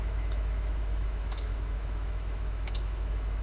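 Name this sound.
computer mouse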